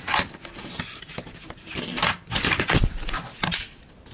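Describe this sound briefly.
Plastic toy trucks being handled and pushed along a hard tabletop. Scattered clicks and knocks of plastic parts alternate with longer stretches of wheels rolling and scraping on the surface.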